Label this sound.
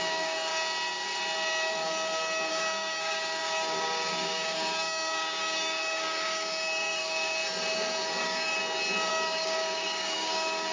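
belt grinder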